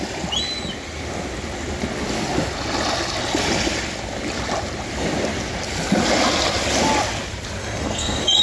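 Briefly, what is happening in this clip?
Trumpeter swans honking again and again, with small waves lapping on the shore underneath.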